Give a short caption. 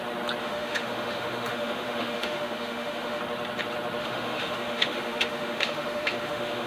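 Crispy fried pork belly being chewed close to the microphone: irregular sharp crunches and crackles of the fried skin, over a steady low hum.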